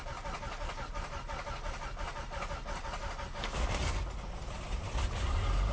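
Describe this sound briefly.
Cessna 182T's fuel-injected six-cylinder Lycoming IO-540 engine starting, heard from inside the cabin.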